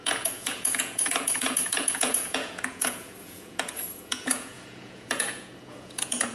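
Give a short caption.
Metal spoon clinking against a cup while stirring frozen whipped coffee into hot milk: irregular sharp clinks.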